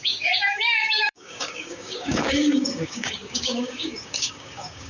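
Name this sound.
bird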